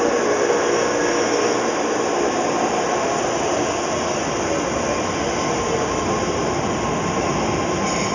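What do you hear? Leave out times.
BART train braking to a stop at an underground platform.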